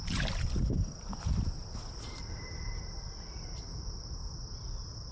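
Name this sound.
insects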